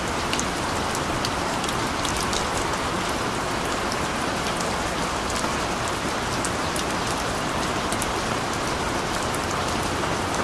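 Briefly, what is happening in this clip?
Steady rain falling: an even hiss sprinkled with many small, sharp drop ticks.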